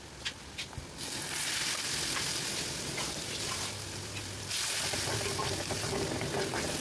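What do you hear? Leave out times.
A spoon stirring and scraping onions and chilli powder as they fry in oil in an earthenware clay pot, with scattered clicks and scrapes against the pot.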